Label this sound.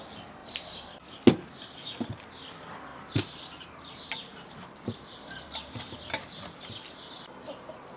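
lid seamer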